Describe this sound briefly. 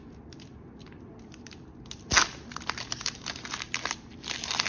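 Cellophane wrapper of a Panini Prizm basketball card cello pack being torn open and crinkled, with scattered sharp crackles and clicks as it is handled.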